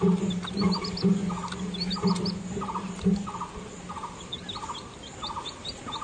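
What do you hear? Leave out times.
Birds calling faintly, each in a series of short notes repeated at an even pace.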